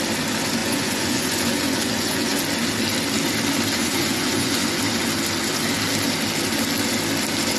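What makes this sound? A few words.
fan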